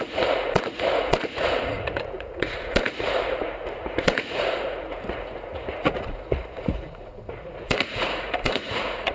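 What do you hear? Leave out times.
A semi-automatic pistol fired over and over through a practical-shooting stage: shots mostly in quick pairs.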